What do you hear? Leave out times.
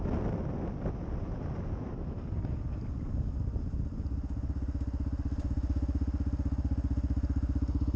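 Motorcycle heard from the rider's helmet camera, with wind rushing over the microphone at speed.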